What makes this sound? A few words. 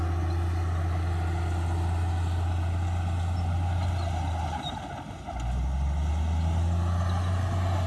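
bulldozer engine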